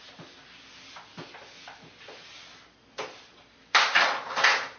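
A few faint clicks, then a whiteboard eraser scrubbing across the board in several quick, loud strokes near the end.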